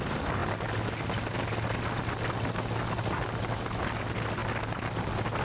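Open-bodied rat rod's exposed engine running at a steady cruise, a constant low drone under a rough rushing noise from the moving car.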